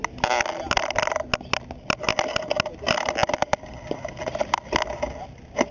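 Handlebar-mounted camera on a road bike picking up rapid, irregular rattles and knocks as the bike moves off and rolls over rough concrete.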